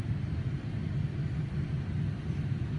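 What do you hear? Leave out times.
Steady low rumble of cabin noise inside a Boeing 787-9 airliner climbing after takeoff: engine and airflow noise heard through the fuselage.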